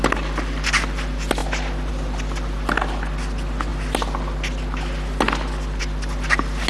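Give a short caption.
Tennis ball struck back and forth in a baseline rally on a clay court.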